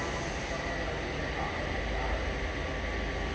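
Steady machinery noise of a running Teflon (PFA/ETFE/FEP) cable extrusion line, with a constant high whine over it.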